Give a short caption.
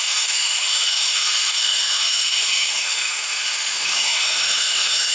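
Belt grinder grinding rust off a steel sword blade: a loud abrasive hiss with a high ringing whine from the steel on the belt.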